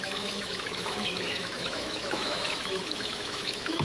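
Water trickling and running steadily in the outdoor ambience. A single sharp click comes near the end.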